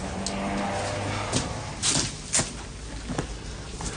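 A horse's hooves knocking about four times on a brick stable-yard floor as it shifts and steps, over a low steady hum.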